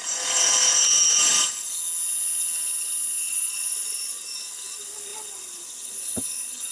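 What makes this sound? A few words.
bandsaw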